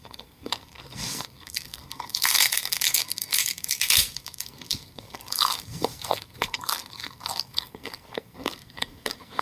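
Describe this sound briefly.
Close-up chewing and crunching of crispy roasted pig head (lechon).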